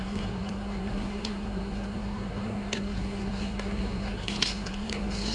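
A steady machine hum, with a few crisp crunches near the end from lettuce leaves being torn and chewed.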